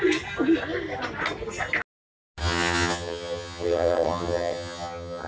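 Women laughing and talking indistinctly, broken off about one and a half seconds in by an abrupt half-second drop to dead silence. It is followed by a short burst of hiss and then low, indistinct voices.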